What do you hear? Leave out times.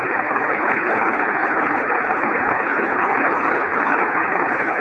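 Steady static hiss from a Yaesu FT-1000MP Mark-V HF receiver on the 75-meter band. It is heard through the sideband filter, which cuts off the highs, and comes from an open frequency between transmissions with no voice on it.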